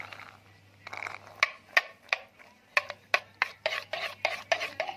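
A steel spoon stirring pomegranate seeds into thin yogurt in a bowl, clinking against the bowl about a dozen times, the clinks coming faster toward the end.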